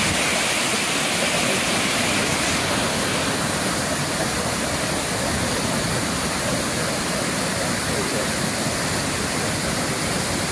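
Waterfall cascade falling onto rocks: a steady rush of water, its hiss changing slightly in tone about three seconds in.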